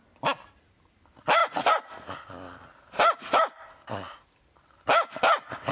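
Cairn Terrier barking, about ten short barks, mostly in quick runs of two or three.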